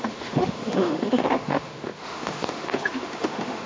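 Scattered light clicks and taps of a screwdriver and plastic door trim on a Toyota Vios door, over a faint rustle.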